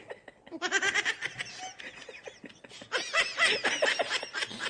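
Young men laughing hard in bursts of high-pitched giggles and breathy snickers, with a louder burst about three seconds in.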